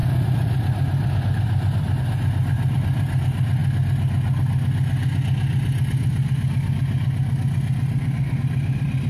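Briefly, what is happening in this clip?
Diesel locomotive engine running steadily as a passenger train pulls away and rolls past, a low engine drone that holds at an even level.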